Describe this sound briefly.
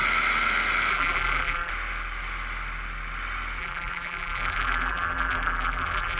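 Light aircraft engine and propeller running steadily.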